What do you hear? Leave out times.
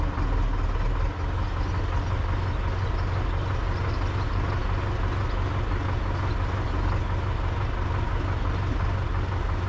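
YuMZ-6L tractor's four-cylinder diesel engine idling steadily, with a few faint clicks.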